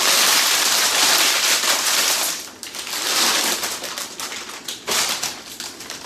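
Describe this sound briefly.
Clear plastic sleeve crinkling and dried pampas grass plumes rustling as a bunch is pulled out of its wrapping.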